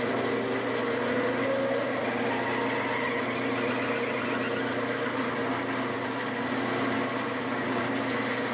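Metal lathe running at a steady speed with a constant hum and whine from its motor and drive, while a 3/8-inch twist drill is fed into a spinning soft lead blank to counterbore it.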